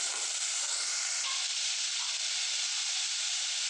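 Chopped pepper elder greens and shallots frying in hot coconut oil in a pan, giving a steady sizzling hiss, with a few light clicks of a metal spoon in the first half second.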